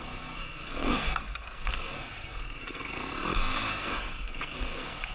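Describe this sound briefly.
Dirt bike engine running at low revs over rough trail, with scattered knocks and clatter.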